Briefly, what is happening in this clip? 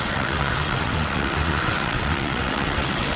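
Outdoor city background noise: a steady low rumble with a few faint ticks now and then.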